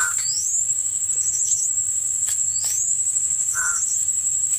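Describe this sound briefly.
Birds calling outdoors over a steady high-pitched insect drone.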